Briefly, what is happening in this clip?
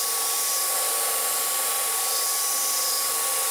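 Belt grinder running with a steady whine while a steel knife blade is ground against the abrasive belt, a continuous hissing scrape.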